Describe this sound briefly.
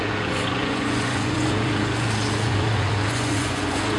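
A steady low mechanical hum, like an engine or motor running at a constant speed.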